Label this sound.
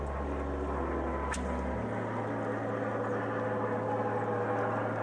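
water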